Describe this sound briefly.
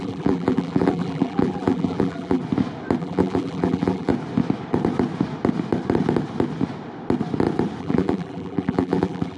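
Fireworks display.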